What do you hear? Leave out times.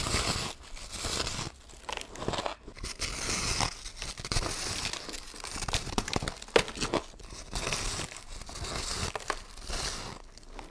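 Close-up crunching of repeated bites into a large block of refrozen powdery shaved ice: a dense, crackly crunch that comes in clusters, one bite after another.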